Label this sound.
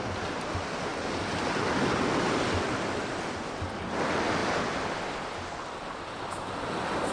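sea waves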